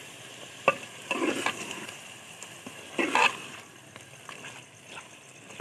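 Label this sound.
stirring pot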